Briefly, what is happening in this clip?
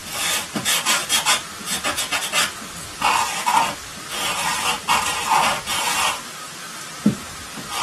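Quick strokes of a drawing tool scratching and rubbing across paper, in short runs with brief pauses, as an ink sketch is worked over.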